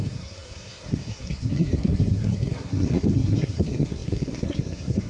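Wind buffeting the microphone: quieter at first, then a gust picks up about a second in and the rumble stays loud and uneven.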